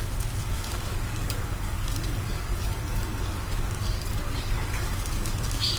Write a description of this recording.
tallinn, former prison patarei, inner yard, swallows